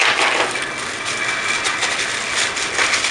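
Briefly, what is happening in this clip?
Kitchen handling noises.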